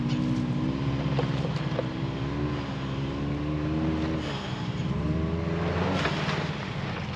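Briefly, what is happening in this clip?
Side-by-side UTV engine revving under load as it climbs a rutted trail, the throttle rising and falling.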